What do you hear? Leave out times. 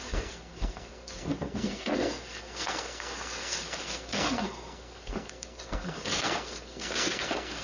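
A hand working in a plastic tub of flour: scattered knocks, scrapes and rustles of the tub.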